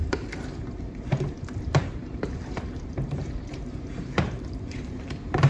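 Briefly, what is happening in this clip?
Wooden spatula stirring and scraping chicken pieces through sauce in a nonstick frying pan, irregular taps and scrapes over a low sizzle of the simmering sauce.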